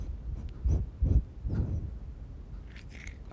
Sound effects > Animals
Cat sniffing mic
Subject : A elderly female Cat called "minette" sniffing the microphone. Date YMD : 2025 04 22 Location : Gergueil France Hardware : Tascam FR-AV2 Rode NT5 handheld. Weather : Processing : Trimmed and Normalized in Audacity. a HPF might have been applied.